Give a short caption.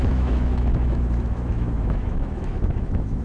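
Rewaco GTR turbo trike's engine running under way, its pitch climbing and dropping back several times as it pulls through the gears, with wind noise on the microphone.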